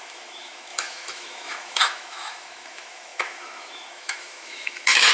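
Steel tweezers clicking and scraping against the parts of a Seiko 3883 quartz watch movement in sparse, irregular small ticks, as a stuck setting lever is worked at. A louder short rasp comes near the end.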